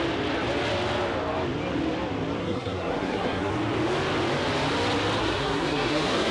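Several dirt late model race cars' V8 engines running hard around a dirt oval, their pitches rising and falling as they lift and accelerate through the turn.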